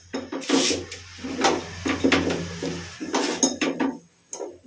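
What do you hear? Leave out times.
Metal tools knocking and clinking against a plastic cistern flush tank while fittings inside it are tightened with a spanner: a series of sharp knocks and clatters with short pauses between them.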